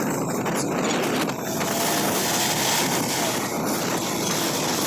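Steady, loud wind buffeting the microphone during a ride in an open vehicle.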